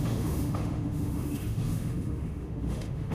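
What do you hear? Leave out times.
Passenger train heard from inside the carriage while running: a steady low rumble from the wheels and running gear, with occasional clicks of the wheels over rail joints.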